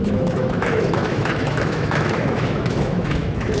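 A small seated audience applauding: scattered, irregular hand claps with faint voices beneath.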